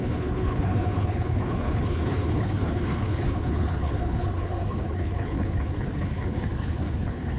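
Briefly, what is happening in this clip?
Manifest freight train rolling past: steady rumble of wheels on rail with a clickety-clack over the joints.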